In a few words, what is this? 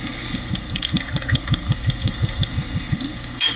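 bottle pouring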